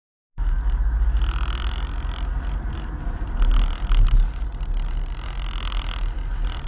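Dash-cam microphone inside a moving car: steady low engine and road rumble with hiss. It starts abruptly after almost a second of silence and swells louder for a moment about three and a half seconds in.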